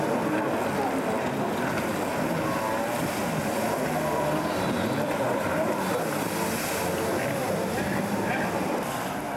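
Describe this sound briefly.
Jet ski engines running at speed on the water, their pitch rising and falling as the machines race and turn, with indistinct voices mixed in.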